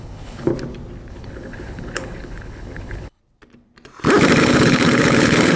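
An impact wrench hammers a bolt of the glycol pump's pilot piston cap tight in one rapid burst lasting under two seconds, starting about three and a half seconds in. Before it come a few light clicks of metal parts being handled.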